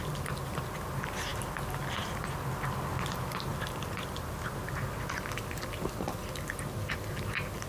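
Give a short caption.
A kitten crunching dry kibble from a tilted clear bowl: a steady run of irregular small crunches and clicks.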